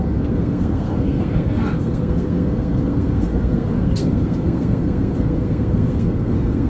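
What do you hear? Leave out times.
Steady cabin drone of an Airbus A330neo taxiing, its Rolls-Royce Trent 7000 engines at low power, with a constant hum tone in it and background voices in the cabin.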